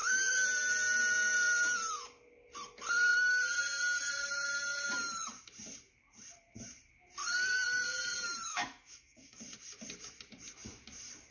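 Small electric RC motor run through a submerged, Plasti Dip–coated ESC, whining in three throttle bursts. Each whine rises in pitch as the motor spins up and falls as it winds down. The motor keeps running with the ESC under water, so the waterproofing is holding. Faint irregular ticking follows in the last few seconds.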